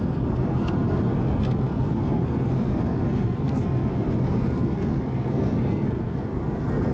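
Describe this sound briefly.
Steady, low-pitched cabin noise inside an Airbus A340-600 airliner: engine and airflow noise with an even level.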